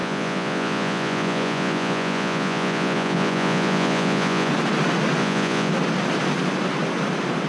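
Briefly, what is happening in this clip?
Steady wash of ocean surf against a rocky shore, swelling and easing slowly.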